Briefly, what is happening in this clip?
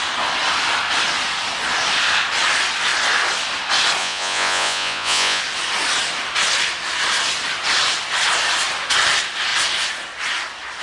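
Steam locomotive 60103 Flying Scotsman hissing loudly with steam from its open cylinder drain cocks as it gets under way.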